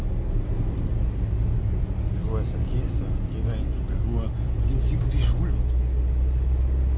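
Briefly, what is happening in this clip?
Steady low rumble of a car driving, engine and road noise heard from inside the cabin.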